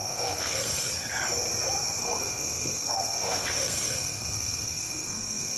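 Night chorus of crickets and cicadas: a steady high-pitched trill, with faint short calls repeating every second or so underneath.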